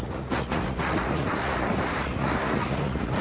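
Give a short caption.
Wind rushing over a bike-mounted camera's microphone, with the rumble and rattle of a downhill mountain bike running fast over a dirt trail.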